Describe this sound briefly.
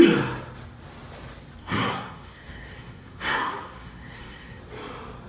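A man grunting and blowing out hard breaths with the strain of bending a steel hammer by hand.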